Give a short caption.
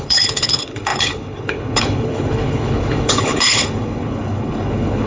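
Scattered sharp clinks and knocks of kitchenware, about five spread out.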